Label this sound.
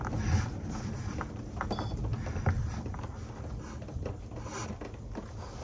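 thunder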